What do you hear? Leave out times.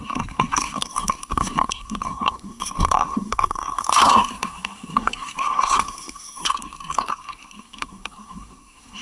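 Water gurgling and sloshing around an underwater camera just below the surface, with a steady hum underneath and uneven splashing bursts.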